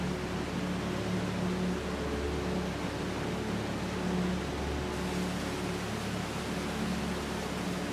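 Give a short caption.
Waterfall: a steady rush of white water crashing into a pool.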